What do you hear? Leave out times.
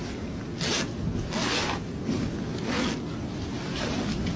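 Scuffling on dry, stony ground: a series of rough scraping and rustling bursts from bodies and clothing as a man is grabbed and held down.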